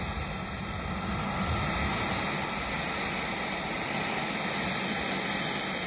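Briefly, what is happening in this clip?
Two KingTech K-85 model jet turbines running as the model A-10 Warthog taxis: a steady rushing jet noise with a very high whine that dips and rises in pitch a few times.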